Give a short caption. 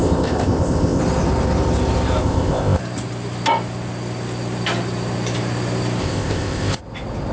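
Steady low engine hum aboard a large fishing boat.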